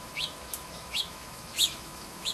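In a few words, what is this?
songbird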